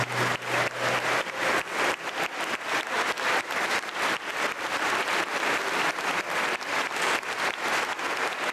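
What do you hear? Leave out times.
Audience applauding in a large church, dense steady clapping throughout.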